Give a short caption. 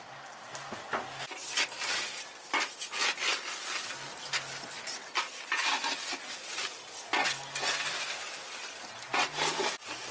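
Burning coals in a wood-fired tandoor being raked and stirred with a wooden stick: irregular crackling, scraping and knocking of embers against the oven's walls, in a string of sharp clicks.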